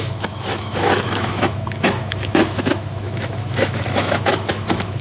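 Knife blade cutting the brown packing tape along the edge of a cardboard box: an irregular run of short scratches and clicks, with the tape crackling and the cardboard scraping, a couple of sharper clicks about two seconds in.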